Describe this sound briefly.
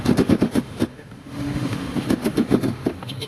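Street traffic: motorbike and car engines running steadily.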